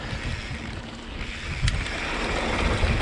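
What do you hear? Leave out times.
Wind buffeting the microphone of a camera riding on a mountain bike descending a dirt trail, in uneven gusts, over the noise of the tyres rolling on the dirt.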